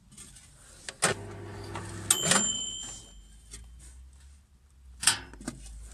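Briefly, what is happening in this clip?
Microwave oven running with a low, steady hum that stops and later starts again as the door is opened and shut. There are sharp clicks of the door latch, several with a short metallic ring, and quieter knocks from handling the ceramic microwave kiln inside.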